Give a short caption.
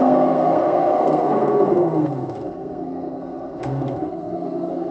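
An RC truck's engine sound box plays a simulated engine idle through a small speaker.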